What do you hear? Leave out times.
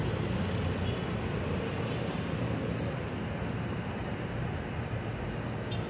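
Steady rumble and hiss of distant city traffic.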